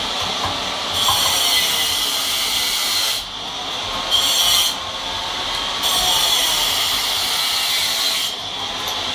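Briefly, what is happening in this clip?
Marble being worked by hand with a metal tool.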